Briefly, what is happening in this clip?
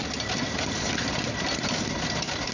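Hopper-cooled Stover hit-and-miss stationary engine running slowly, with irregular clicks from the running engine. People's voices can be heard in the background.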